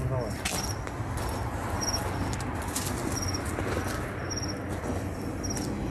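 Crickets chirping in short, high bursts every second or two, with footsteps and scattered clicks on a dirt path, one sharper click just under a second in.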